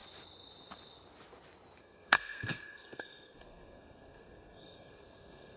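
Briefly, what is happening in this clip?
Hatchet chopping firewood on a wooden chopping block.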